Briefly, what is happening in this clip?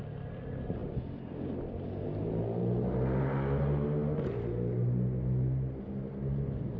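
Electric scooter ridden along a street, with road and wind noise on a chest-mounted action camera and a thin motor whine that rises and falls in pitch with speed.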